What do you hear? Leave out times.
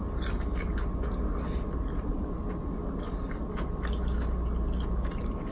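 A man chewing and biting pieces of orange chicken close to the microphone, with many small scattered clicks and crunches of the mouth, over a steady low hum.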